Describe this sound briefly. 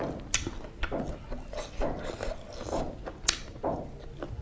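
Close-miked chewing and mouth sounds of food eaten by hand, a dense run of small wet clicks and crunches.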